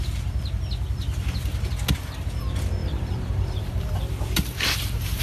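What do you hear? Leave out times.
Metal digging bar jabbed into dry dirt.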